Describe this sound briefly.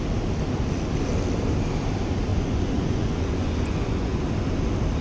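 Steady low rushing rumble with no distinct events.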